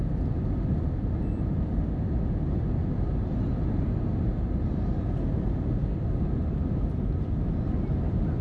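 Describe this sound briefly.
Passenger plane's engines and airflow at a steady, loud roar during takeoff, with a few faint steady whining tones above it.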